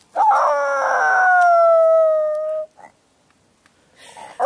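Miniature Pinscher howling: one long, high howl of about two and a half seconds that slides gently down in pitch, then a second howl beginning near the end.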